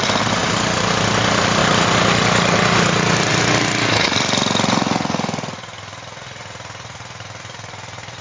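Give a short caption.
Small engine of a 12-inch-gauge boxcab locomotive running as it pushes a snowplow along the track.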